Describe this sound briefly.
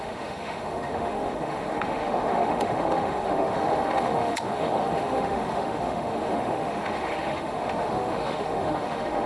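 Mountain bike riding down a dirt singletrack: steady rush of wind on a helmet-mounted camera's microphone mixed with knobby tyres rolling over dirt and stones.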